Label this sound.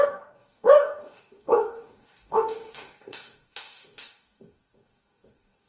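dog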